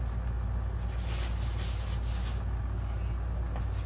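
A steady low hum, with faint rustling of packaging about a second in and again around two seconds in, as food is taken out of the fridge.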